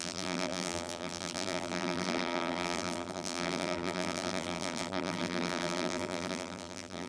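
Live trio of electric guitar, alto saxophone and drums playing a dense, noisy passage: fast clattering strikes over held, droning tones, at a steady loudness.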